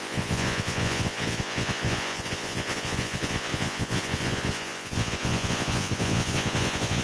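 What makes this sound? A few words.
firework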